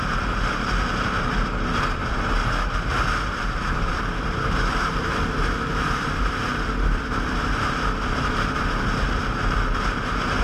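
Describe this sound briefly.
Motorcycle riding at road speed: engines running under a steady rush of wind on the microphone, with engine notes rising and falling in pitch now and then.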